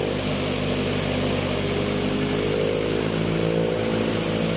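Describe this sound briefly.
Heavy-duty 3+4 blade chaff cutter running steadily under load, chopping dry straw as bundles are fed in: a continuous mechanical drone with a constant hiss of cut fodder.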